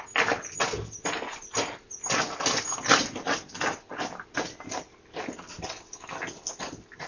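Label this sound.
footsteps on gravel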